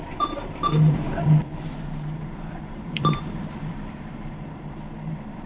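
ATM keypad beeping as keys are pressed for the PIN: two short beeps in the first second and another, with a sharp click, a little after three seconds. A steady low hum runs underneath.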